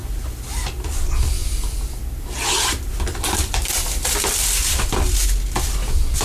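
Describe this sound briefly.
Cardboard trading-card box and cards handled by hand.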